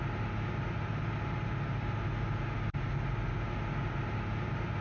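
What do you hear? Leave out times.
Steady machine drone heard inside a farm machine's cab.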